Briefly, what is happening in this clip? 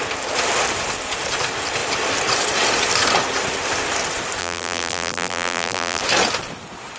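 Tyres rolling fast over wet asphalt, a steady hiss of road spray, with rattling from the camera trailer and bike frame.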